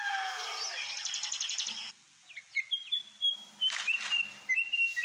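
Birds calling in the wild. In the first two seconds there are falling calls and a quick trill. After a short pause comes a string of clear, held whistled notes.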